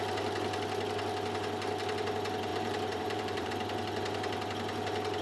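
Milling machine spindle running with a freshly hand-reground end mill side-cutting aluminium on its flutes: a steady motor hum under a fast, even chatter of the cut.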